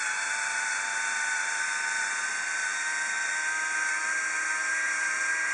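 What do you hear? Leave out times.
Instyler rotating hot iron running, its small motor turning the heated barrel with a steady whine as it is drawn slowly through a section of hair.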